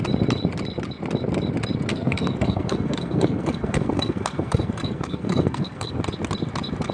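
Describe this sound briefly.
Horse's hooves clip-clopping on a paved road in a quick, even rhythm as the ridden horse moves at a brisk gait.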